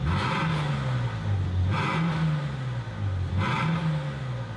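Mercedes-AMG GLE43 Coupe's twin-turbo V6 revved hard three times through an Armytrix valvetronic exhaust, each blip falling back in pitch toward idle.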